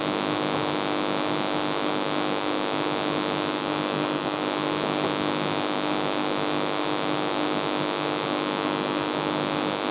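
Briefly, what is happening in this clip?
Steady electrical hum made of many even, unchanging tones.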